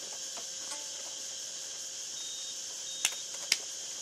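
Steady background hiss with a faint steady tone, then three sharp knocks in quick succession near the end, each louder than the last.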